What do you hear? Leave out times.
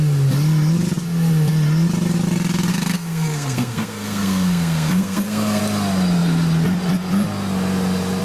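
Modified Suzuki Samurai off-roader's engine revving up and down again and again under load as it climbs a steep, rough slope.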